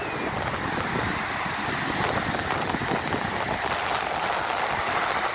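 Shore-break surf: whitewater rushing and washing up the sand in a steady wash of noise, with some wind on the microphone.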